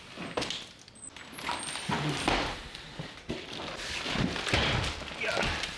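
Large cardboard shipping boxes being set down and shifted on a tile floor: several thuds with scraping and rustling between them.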